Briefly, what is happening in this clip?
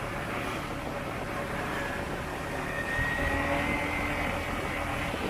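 Motorbike riding through city traffic: the engine running steadily under wind and road noise.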